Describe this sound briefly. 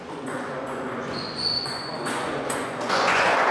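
Table tennis balls clicking off paddles and tables in quick rallies, several tables at once, each hit with a short high ping. Loud voices break in a few times between points.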